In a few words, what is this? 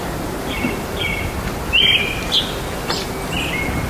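bird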